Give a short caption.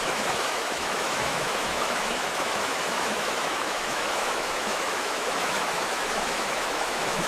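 Azusa River, a shallow mountain river, rushing steadily over stones.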